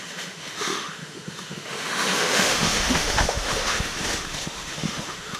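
Water splashing and churning as a person wades waist-deep and then plunges under the surface; the splashing grows about one and a half seconds in, is loudest for a couple of seconds and then eases off.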